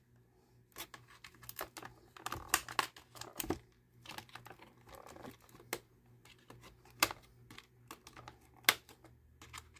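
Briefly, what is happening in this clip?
Small cutters snipping the zip ties that hold action figures in a clear plastic packaging tray, with the stiff plastic clicking and crackling as it is handled, in irregular bursts of sharp clicks with short pauses between.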